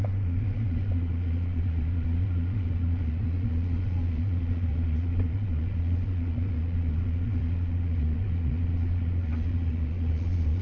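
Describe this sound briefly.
Inside a Bombardier Régio2N electric multiple unit.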